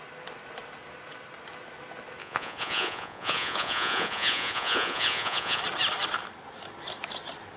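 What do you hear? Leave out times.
RC car servos whining in several short bursts, the pitch gliding up and down, as the steering and throttle servos are worked from the radio transmitter during setup. Before that, a few faint clicks from handling the throttle linkage.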